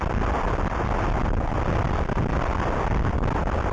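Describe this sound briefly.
Loud, continuous wind buffeting on the microphone of a camera on a moving bicycle.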